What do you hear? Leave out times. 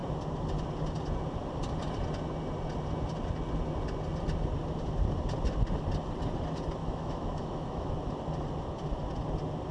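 Underbody driving noise of a Jeep Wrangler YJ heard at its Corporate 14-bolt rear axle.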